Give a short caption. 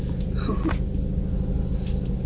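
Steady low hum of a car's running engine, heard inside the cabin, with a few faint rustles and small clicks as a cloth face mask is pulled on.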